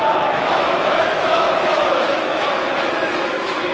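Football stadium crowd: a steady din of many voices, with fans chanting.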